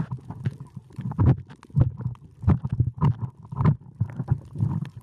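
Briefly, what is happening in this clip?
Muffled underwater noise picked up by a camera below the sea surface: a low rumbling and gurgling that swells and fades in uneven pulses, with many sharp clicks and knocks scattered through it.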